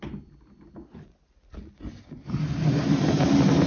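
A few light knocks as the metal case of a Meratronik V543 nixie bench multimeter is gripped and moved. This is followed by the case scraping across the tabletop for about a second and a half as it is turned round.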